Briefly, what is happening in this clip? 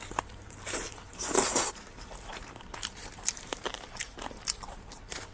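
Close-miked biting and chewing of spicy steamed chicken: irregular wet mouth sounds and small crunches, a few bites louder than the rest, as the meat is torn from the bird by gloved hands.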